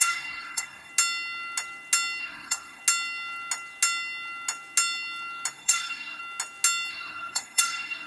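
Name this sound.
level crossing bell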